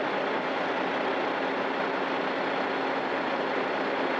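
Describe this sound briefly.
Heavy diesel truck engine idling steadily, a constant low rumble with a faint hum.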